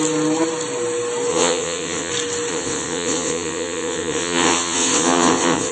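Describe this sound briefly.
Bissell bagless upright vacuum cleaner running on a shag rug.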